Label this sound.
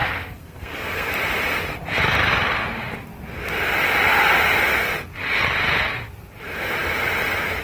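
breathing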